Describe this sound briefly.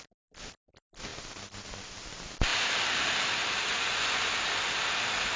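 Steady hiss of steam from a steam locomotive running on a rolling test bed.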